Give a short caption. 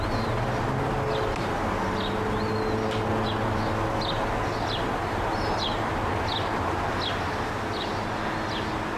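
Gull chicks peeping.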